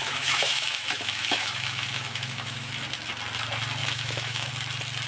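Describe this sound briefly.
A thin sauce of vegetables and chillies bubbling and sizzling in a black wok, thickening with a cornstarch slurry, while a metal spatula stirs it with irregular scrapes and clinks against the pan.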